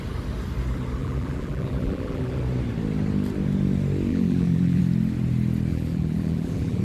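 Heavy vehicle engine running nearby, a steady low drone that grows louder through the middle and eases slightly near the end, over street traffic noise.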